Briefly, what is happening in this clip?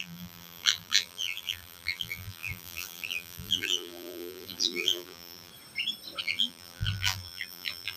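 Sooty-headed bulbuls (kutilang) calling: a string of short chirps and quick runs of whistled notes.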